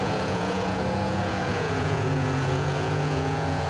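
Drag-racing ute's 402-cubic-inch stroker V8 held at high revs for a burnout, with the rear tyres spinning on the track.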